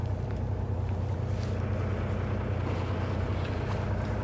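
Fishing boat's engine running steadily, a low, even hum.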